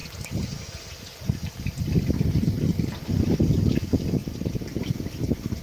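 Wind buffeting the microphone: quieter at first, then a gust picks up about a second in and the rumble stays loud and uneven.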